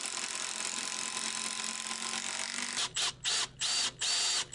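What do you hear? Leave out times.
Cordless drill with a twist bit boring an angled hole into a wooden timber post, running steadily with a high whine.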